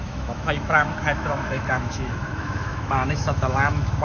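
A vehicle engine idling steadily, a low even rumble under a man's talk.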